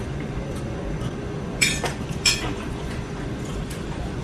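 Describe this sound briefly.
Cutlery clinking a few times.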